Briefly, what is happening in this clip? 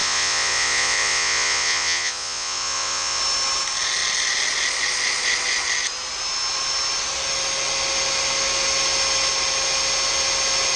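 Handheld electric power file (narrow belt sander) running steadily with a high whine while its belt grinds the edge of an aluminium badge blank. The grinding noise shifts and briefly dips a few times as the piece is pressed on and moved.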